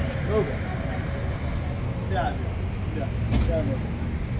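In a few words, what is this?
vehicle engine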